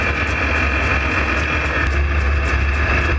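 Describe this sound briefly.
Ultralight aircraft in flight: a steady, loud engine drone with wind rushing across the microphone in the open-sided cockpit.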